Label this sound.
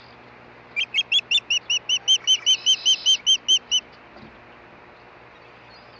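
osprey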